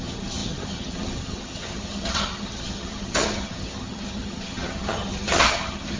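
Dishes being washed by hand at a kitchen sink: tap water running, with a few knocks and scrapes of plates and bowls, the loudest near the end. A steady low hum runs underneath.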